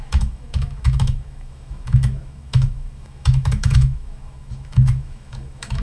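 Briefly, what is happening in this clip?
Typing on a computer keyboard: irregular clusters of keystrokes separated by short pauses.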